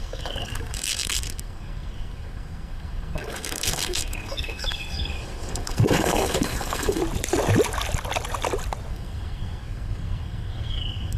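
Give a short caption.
Creek water splashing and sloshing in short bursts, several times, as a hooked rainbow trout thrashes at the surface while being played on a fly rod.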